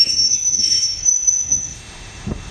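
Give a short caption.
Steam-hauled train with LMS Royal Scot 46115 Scots Guardsman rolling slowly past over a low rumble.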